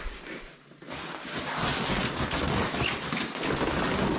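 Rustling and crinkling of a Hikenture sleeping pad being handled and laid out on a bunk, with two louder bumps about a second and a half apart.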